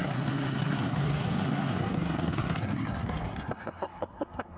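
Small Honda 190 overhead-cam engine on a pressure washer running steadily just after starting, then shut off about two seconds in, its pitch falling as it winds down and stops.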